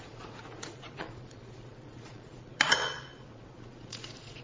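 A raw egg is knocked once, sharply, against the rim of a ceramic bowl to crack it, about three seconds in; the bowl rings briefly. A few faint clicks come before it.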